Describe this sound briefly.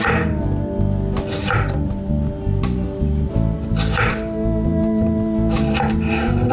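Santoku knife chopping a cucumber on a wooden cutting board, each cut ending in a sharp knock of the blade on the board.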